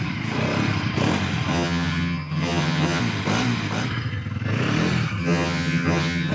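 2024 Bajaj Pulsar NS200's 199 cc single-cylinder, liquid-cooled four-stroke engine running through its underbelly exhaust, revved in repeated throttle blips, its pitch rising and falling again and again, with a short dip in the revs near the middle.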